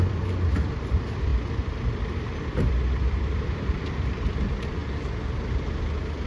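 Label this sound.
bus engine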